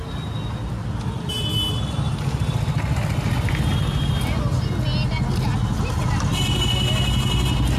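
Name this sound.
street traffic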